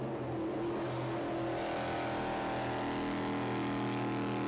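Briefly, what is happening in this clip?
Racing jet boat engines running hard at speed, with a steady engine note.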